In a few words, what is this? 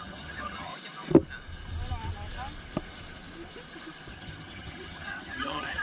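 water splashing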